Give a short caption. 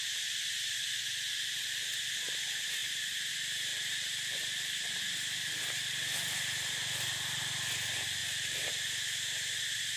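Steady, high-pitched insect chorus droning without a break, over a low hum, with a few faint short sounds now and then.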